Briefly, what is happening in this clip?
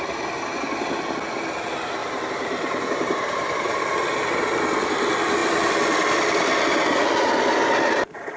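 Kyosho Blizzard SR radio-controlled snowcat's electric motor and gearbox whining steadily as it drives on its tracks, plowing snow, growing louder as it approaches.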